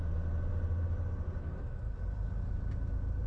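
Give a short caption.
Semi truck's diesel engine running steadily with road noise while driving, a low rumble that rises and falls in pitch.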